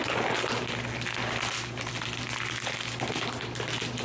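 Plastic snack wrapper of a single-serve SkyFlakes cracker packet crinkling as it is pulled open by hand and the crackers are taken out: a run of irregular crackles.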